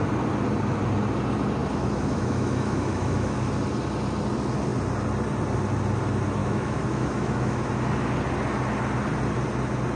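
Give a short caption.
Steady low engine hum of a parked fire engine idling, over a constant haze of road noise.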